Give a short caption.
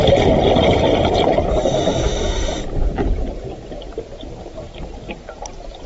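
A scuba diver breathing through a regulator, heard underwater.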